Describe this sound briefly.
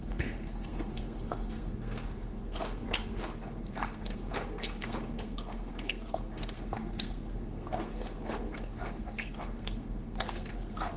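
Close-up mouth sounds of a man chewing mutton biryani: irregular wet clicks and smacks, a few sharper than the rest, over a steady low hum.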